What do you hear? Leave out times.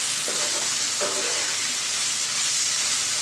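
Sliced onions and spice powders sizzling in hot oil in a nonstick pan, stirred steadily with a wooden spatula. A steady frying hiss.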